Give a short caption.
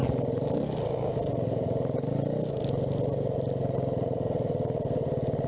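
Dirt bike engine running close to the microphone while riding.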